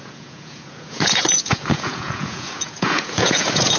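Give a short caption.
A small dog scuffling and tussling with a ball on grass, with light metallic jingling from its collar in short bursts.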